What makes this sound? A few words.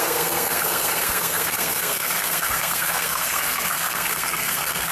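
deep frying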